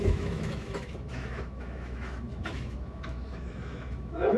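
Plastic cupping cups being handled and suction-pumped on a bare back: a short hiss of air at the start, then a few irregular light clicks. A brief voice sound comes near the end.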